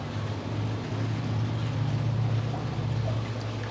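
Steady low hum with water running and trickling: aquarium circulation pumps moving water through a reef tank system.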